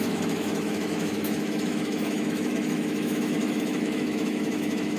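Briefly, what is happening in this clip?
Steady electrical hum of a powered-up shortwave diathermy machine, switched on and running but giving no therapy output.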